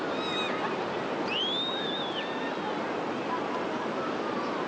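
Steady wash of ocean surf on a sandy beach, with distant voices of beachgoers and one high rising-and-falling call about one and a half seconds in.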